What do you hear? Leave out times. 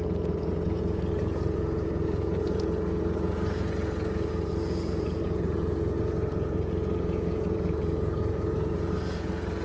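Boat motor running steadily.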